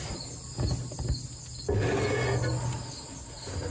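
Handling noises from working with an oil bottle and the phone: a couple of light knocks, then a rustling scrape about two seconds in. Faint, steady insect chirping goes on behind them.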